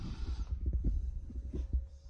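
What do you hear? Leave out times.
Low, uneven rumble and irregular soft knocks of a handheld camera being moved about.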